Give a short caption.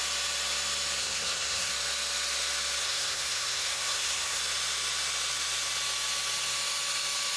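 Rotary polisher compounding car paint, running at a steady speed with a constant whine.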